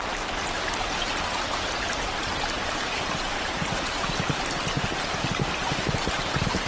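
Rushing river water in a gorge: a steady, even hiss of flowing water. Near the end, a growing run of sharp taps joins in.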